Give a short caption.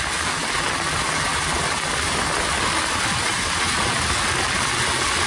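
Motorcycle engine running steadily under way, with a strong rush of wind over the microphone and road noise.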